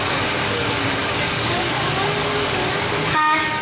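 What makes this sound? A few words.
vehicle horn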